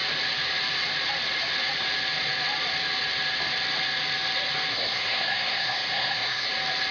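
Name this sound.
sawmill saw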